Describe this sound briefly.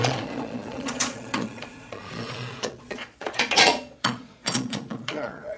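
Metal lathe running with a steady hum while a part is turned down in the chuck.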